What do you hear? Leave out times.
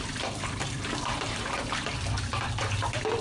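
Tap water running into a sink while plates are washed by hand, with scattered light clinks and knocks of the plates.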